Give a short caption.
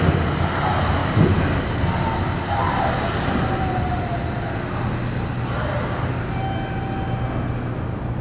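Nagoya Municipal Subway N1000-series electric train arriving at an underground platform and braking to a stop: wheels rumbling on the rails, a motor whine that falls in pitch as it slows, and thin high squeals from the wheels and brakes.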